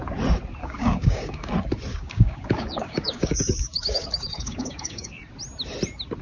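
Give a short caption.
Yearling colt grazing close by: quiet, irregular crunches of grass being torn and chewed.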